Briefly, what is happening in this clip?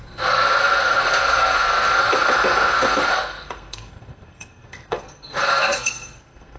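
Espresso machine group head flushing.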